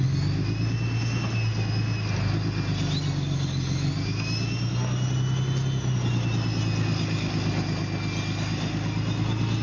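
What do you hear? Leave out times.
Challenger armoured recovery vehicle's Perkins CV12 V12 diesel engine running loud as the 80-ton tracked vehicle manoeuvres, revs rising and falling several times before settling to a steadier drone. A high whine rises and falls along with the revs.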